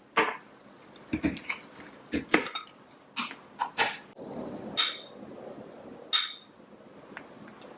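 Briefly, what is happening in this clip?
A series of sharp knocks and clicks as a glass food container and its snap-lock plastic lid are handled on a granite countertop, about nine in all.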